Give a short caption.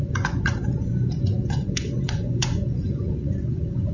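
Sharp plastic clicks and handling rustle from a GoPro Hero 7 Black action camera and its plastic mounting frame being handled.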